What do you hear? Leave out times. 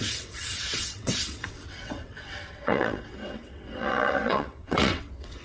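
A hand plane and a wooden panel being handled on a workbench: four sharp knocks of wood and metal on the bench.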